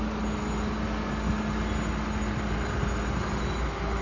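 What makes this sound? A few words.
diesel engine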